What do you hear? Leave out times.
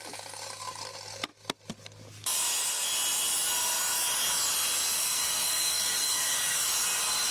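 Corded Makita circular saw cutting through film-faced plywood: three long, loud cuts.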